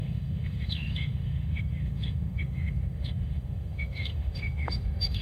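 Songbirds chirping in short, irregular calls, with a quick high run of notes near the end, over a steady low rumble of wind on the microphone.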